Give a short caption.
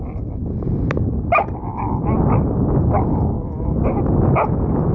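A dog growling and giving short yips and barks as it plays with a metal bowl.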